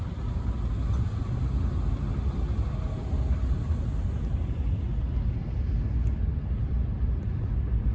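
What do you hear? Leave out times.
Steady low rumble of outdoor street ambience, with no distinct event standing out.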